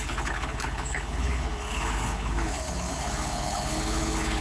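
Forklift engine running steadily, with mechanical creaks and clicks from the lift mast and a brief wavering whine about halfway through.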